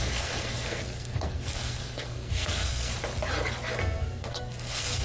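Metal wok spatula stirring a bubbling, sizzling sweet-and-sour sauce in a steel wok over a gas burner, as a cornstarch slurry thickens it. A few sharp clinks of the spatula on the wok stand out from the steady hiss.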